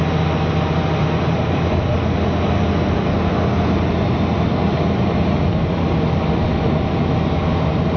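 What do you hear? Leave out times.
Steady drone of a Bombardier Q400 NextGen's Pratt & Whitney PW150A turboprops and six-bladed propellers heard inside the passenger cabin, a deep propeller hum under a rushing airflow noise, during the descent with the main landing gear extended.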